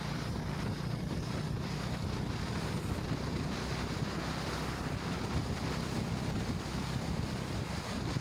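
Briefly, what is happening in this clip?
Honda H'ness CB350's single-cylinder engine running steadily at cruising speed, under heavy wind rushing over the camera microphone.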